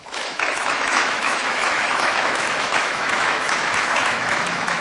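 Audience applauding. It starts a moment in, swells quickly to full level and stays steady.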